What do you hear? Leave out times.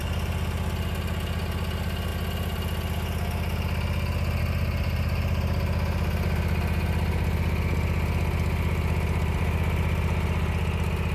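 The engine of a 2011 Toro Grand Stand stand-on commercial mower running steadily at idle, a constant low hum.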